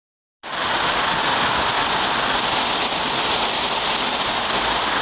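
Torrential cloudburst rain pelting the street and roofs: a dense, steady hiss that starts abruptly about half a second in.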